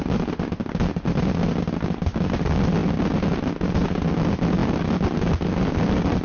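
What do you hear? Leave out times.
Fireworks finale: aerial shells bursting in a rapid, unbroken barrage of bangs and crackle.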